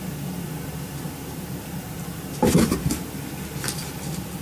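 A cat pouncing into a cardboard box: one short, loud cardboard thump and rustle a little past halfway, then a few light scrabbling clicks, over a steady low hum.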